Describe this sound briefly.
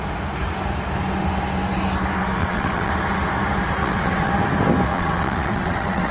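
Lead GE diesel locomotives of a BNSF intermodal freight train (two ES44C4s and a Dash 9-44CW) approaching and passing, their engines running with a steady drone and rumble that grows louder as they come near.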